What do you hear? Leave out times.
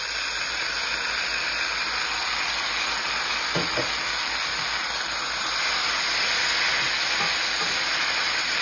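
Chicken and vegetables sizzling in a hot nonstick frying pan.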